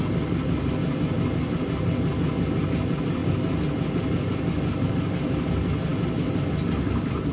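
Indesit front-loading washing machine running steadily with a motor hum while its drum turns through thick suds, held back by a suds lock from going into spin. The running eases off near the end, with a single sharp click.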